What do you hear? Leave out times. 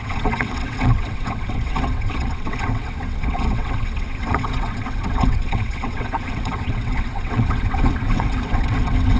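Water rushing and splashing along the hull of a Hobie Adventure Island sailing kayak under sail.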